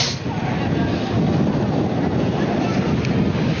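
Wind buffeting the microphone of a walking camera: a steady, rough low rumble with a brief hiss at the start.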